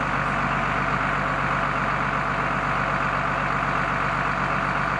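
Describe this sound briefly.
A fire engine's engine runs steadily at the pump under the even hiss of a hose spraying water onto a burning car.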